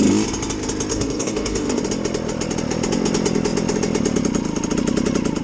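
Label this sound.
dirt bike engine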